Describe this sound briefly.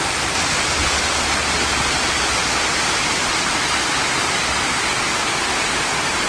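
Small garden waterfall pouring over rocks into a pond, a steady, even splash of falling water.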